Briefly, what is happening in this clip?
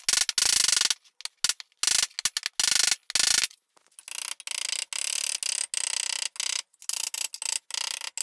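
Metalworking sounds.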